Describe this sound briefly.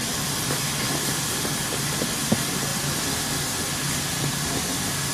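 Steady hiss of a standing steam locomotive letting off steam.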